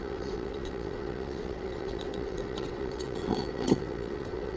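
Light metallic clicks and taps of a caliper being worked against an aluminium motorcycle cylinder head as its exhaust port is measured, with two small knocks a little after three and a half seconds in. A steady hum runs underneath.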